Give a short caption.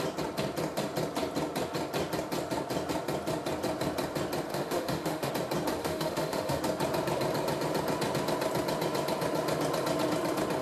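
CNY E960 portable embroidery machine stitching out a floral design: the needle runs in a rapid, even rhythm as the hoop carriage moves the fabric.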